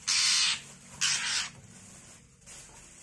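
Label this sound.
magpie-robin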